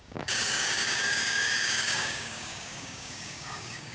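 A sharp click, then a steady high whine with hiss that starts suddenly and eases to a fainter hiss after about two seconds, while a faint high tone slowly falls in pitch.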